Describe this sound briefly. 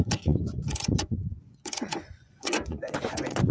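A ratchet spanner clicks in quick runs as it winds a nut down a threaded tie-down rod onto a steel plate, with short pauses between runs.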